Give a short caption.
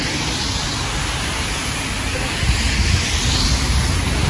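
Street traffic: cars passing one after another on a wet, slushy road, their tyres hissing as each swells and fades, over a steady low rumble.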